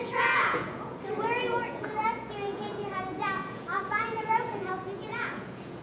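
Children's voices speaking stage lines: several short high-pitched phrases with brief pauses, the words unclear.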